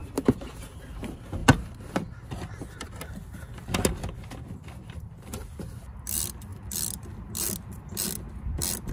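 Clicks and knocks of a plastic air intake tube and rubber coupler being pushed onto a throttle body, then about five short ratcheting strokes, roughly two a second, as a hand tool tightens the coupler's band clamp.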